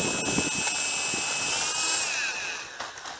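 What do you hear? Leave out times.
Three electric brushless motors of a radio-controlled Junkers tri-motor model (E-flite 10-size) whining as the model taxis on its propellers.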